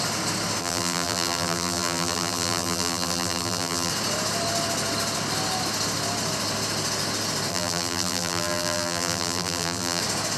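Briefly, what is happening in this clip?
Diesel engine of a 140-tonne rail-mounted breakdown crane running steadily as the crane slews round.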